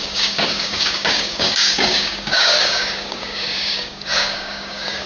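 A series of irregular light knocks and clicks with rustling in between.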